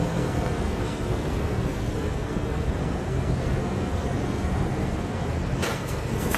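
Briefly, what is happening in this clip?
Paper package scraping and rustling along a hard floor as a cat drags it in its mouth.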